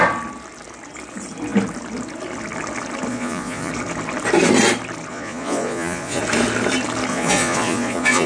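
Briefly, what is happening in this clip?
Steel cooking pots and a serving spoon knocking and scraping, with water pouring and splashing as parboiled rice in its starchy cooking water is moved into the biryani pot.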